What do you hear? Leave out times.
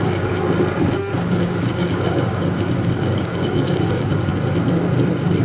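Stepper motor on an A4988 driver buzzing with a steady hum and fine ticking as it creeps in small jittery steps: noise on the joystick's analog signal keeps commanding it to move.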